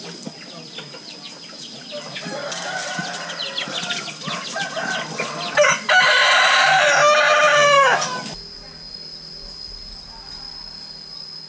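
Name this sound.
rooster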